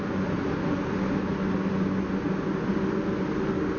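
Steady hum of a standing New York City subway train (R62A car 2341) idling at the platform with its doors open, its air-conditioning and auxiliary equipment running. It is an even drone with a couple of held low tones.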